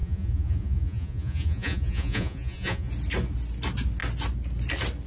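Wheat-flour dough (atta) being kneaded by hand in a steel tray: irregular soft knocks and slaps as the knuckles press the dough against the metal, about two or three a second from about one and a half seconds in, over a steady low hum.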